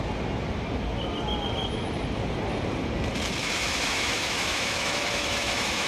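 Fireworks display: a continuous low rumble of bursting shells and crackle. A little past halfway a loud, steady hiss of crackling sparks joins in and the sound gets louder.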